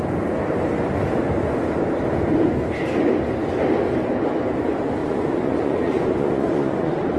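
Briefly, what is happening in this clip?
Running noise of an 81-717/714 'Nomernoy' metro car, heard from inside the car as it travels at speed: a steady rumble of wheels on rail.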